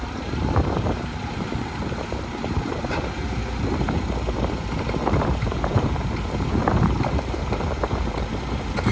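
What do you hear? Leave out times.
Heavy diesel machinery running steadily, with irregular knocks and clanks scattered through.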